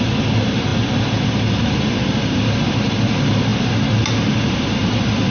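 Steady low hum and hiss at a gas hob as a stir-fry cooks in a non-stick pan, with one sharp click of the spatula against the pan a little over three and a half seconds in.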